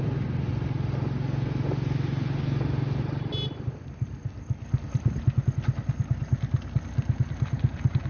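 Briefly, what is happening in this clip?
Single-cylinder commuter motorcycle engine starting at once.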